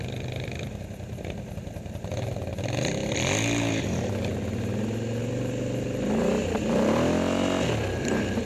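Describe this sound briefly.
ATV engines running as the quads ride through snow, revving up and easing off several times.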